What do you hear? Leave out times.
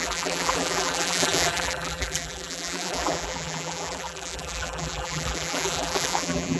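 Small sea waves washing up a sandy beach and drawing back.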